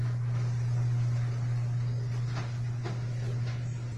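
A steady low hum, with a few faint soft taps or rustles in the last second or two.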